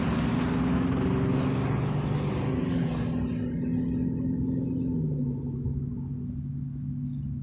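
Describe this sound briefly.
A motor vehicle accelerating through the gears.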